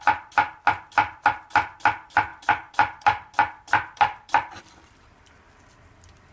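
Kitchen knife slicing a cucumber into thin rounds on a plastic cutting board: an even rhythm of knocks, about three a second, as each stroke goes through and hits the board. The strokes stop about two-thirds of the way through.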